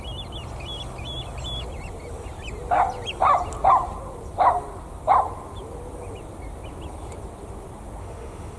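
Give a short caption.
Birds calling.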